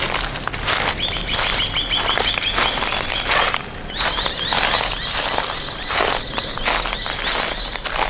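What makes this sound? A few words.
footsteps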